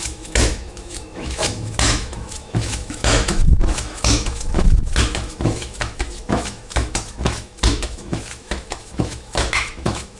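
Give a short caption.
Hands kneading a wet, 75%-hydration pizza dough on a worktop.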